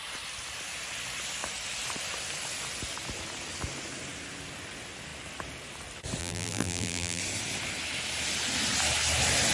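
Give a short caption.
Heavy rain falling steadily, with car tyres hissing through water on the road and scattered sharp ticks.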